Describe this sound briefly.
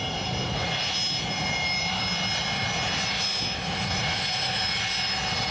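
Jet airliner's turbofan engines running, a steady rush with a high multi-tone whine, growing gradually louder.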